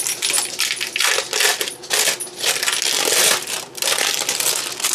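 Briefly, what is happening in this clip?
Kitchen handling noise.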